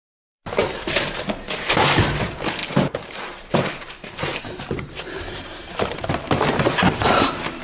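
Irregular knocks, thuds and rustling of objects being handled, starting about half a second in.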